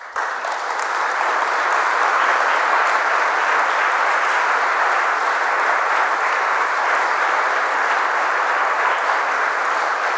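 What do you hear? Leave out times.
Large concert audience applauding.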